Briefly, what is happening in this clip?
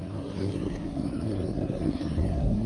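A motor engine running steadily and growing louder.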